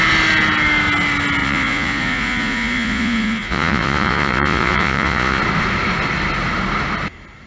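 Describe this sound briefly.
Motorcycle engine and wind rush heard from on board the moving bike.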